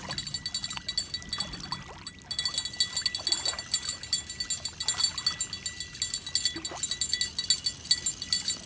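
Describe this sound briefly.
Bell on a fishing rod jingling rapidly and without pause as a striped bass pulls on the line, with the reel's drag clicking as line is taken out.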